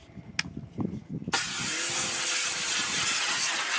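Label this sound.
pressure washer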